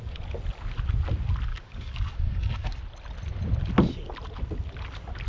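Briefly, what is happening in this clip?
Wind buffeting the microphone and water lapping against the hull of a small fishing boat as it drifts, a low steady rumble with scattered small knocks and clicks.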